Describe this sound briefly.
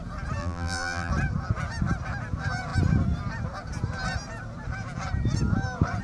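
A large flock of geese honking, many calls overlapping in a continuous chorus.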